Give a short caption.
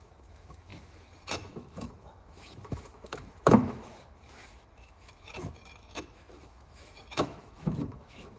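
A wooden 2x4 and a steel pipe prying under a snowmobile track frozen into a dirt floor: irregular knocks and scraping of wood and metal as the track is levered loose.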